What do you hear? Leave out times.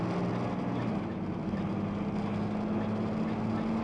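Steady road and engine noise of a car travelling at highway speed.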